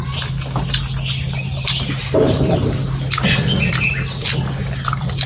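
Close-up eating sounds: scattered wet clicks and smacks of people chewing momo dumplings, over a low steady hum, with a few faint bird chirps.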